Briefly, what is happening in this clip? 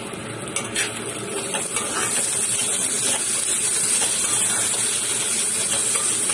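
Bitter gourd, onion and tomato sizzling in oil in a wok as a flat metal spatula stirs and scrapes through them, with short knocks of the spatula on the pan.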